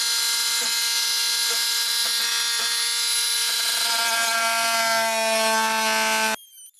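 Power drill with a hole saw running steadily as it cuts a round hole through the plastic wall of a resin storage shed. Its whine sags slightly in pitch as the saw bites, then stops abruptly about six seconds in.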